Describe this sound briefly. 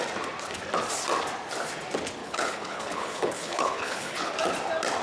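Pickleball rally.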